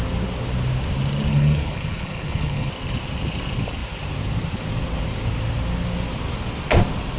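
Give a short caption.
Low, uneven rumble of a car rolling slowly with its engine running, heard from inside the cabin.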